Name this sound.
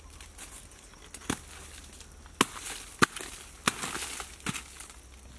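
chopping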